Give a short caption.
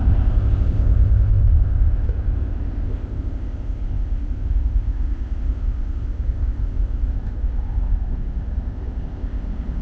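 Street traffic.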